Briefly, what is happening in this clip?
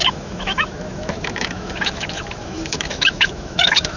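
Hands working wiring in an engine bay.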